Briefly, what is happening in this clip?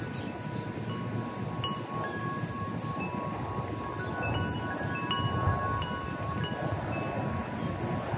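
Wind chimes ringing in a breeze: several clear tones at different pitches sounding at irregular moments and ringing on, over a low rush of wind.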